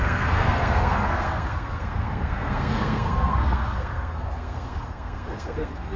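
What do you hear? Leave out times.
Road traffic.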